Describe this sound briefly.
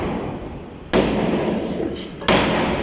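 Heavy hammer blows on the hull planking of a traditionally pegged wooden boat.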